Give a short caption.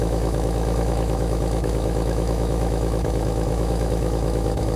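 2010 Chevrolet Camaro 3.6-litre V6 with long-tube headers, high-flow cats and an aftermarket axle-back exhaust, heard at the quad tips: idling.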